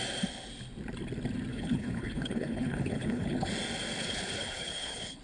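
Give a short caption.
Scuba diver breathing through a regulator: a short hissing inhale with a faint whistle.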